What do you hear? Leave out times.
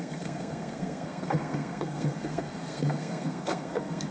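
Scattered sharp metal clicks and knocks as clamps are fitted and set over a steel bending strap on a wooden bending form, over a steady low rushing background.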